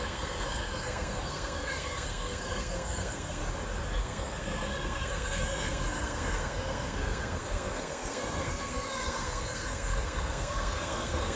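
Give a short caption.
A train running past on the rails, with steady high-pitched wheel squeal and clatter from the wheels over the track.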